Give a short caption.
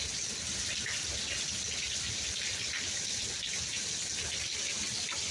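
Steady rain falling: an even hiss with scattered small ticks of drops landing.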